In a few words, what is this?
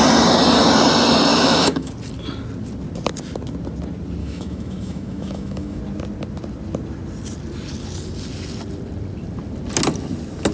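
radio static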